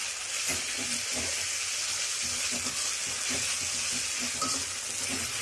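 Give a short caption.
Ginger-garlic paste and fried onions sizzling in hot oil in a metal kadai while a perforated metal spoon stirs and scrapes through them, sautéing the paste.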